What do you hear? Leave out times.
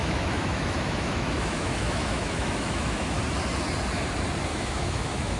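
The Waikato River surging through the narrow rock gorge of Huka Falls: a huge volume of white water making a loud, steady, unbroken rush.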